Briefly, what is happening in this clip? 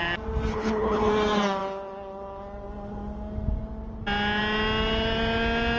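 Two-stroke racing kart engine heard from onboard, at full throttle with its pitch climbing as the kart accelerates.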